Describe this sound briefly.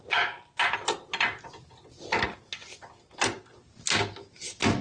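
Ratchet of a long torque wrench clicking in short, irregular runs of sharp clicks while loader mounting-frame bolts are being tightened.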